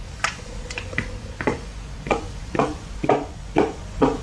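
Collapsible solar LED camping lantern being pulled open: its pleated plastic shade gives about ten sharp clicks, roughly two a second, growing louder as it extends.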